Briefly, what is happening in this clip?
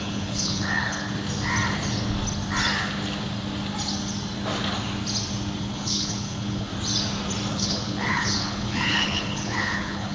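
House crows cawing in short, scattered calls amid many brief high chirps, over a steady low hum.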